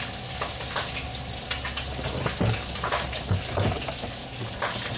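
Objects handled on a kitchen countertop: a cardboard pasta box is put down and plastic salad-dressing bottles are reached for, giving scattered light taps and knocks over a steady faint hiss.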